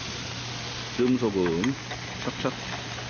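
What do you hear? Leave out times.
Pork belly sizzling on a large iron griddle, a steady rain-like hiss over a low steady hum.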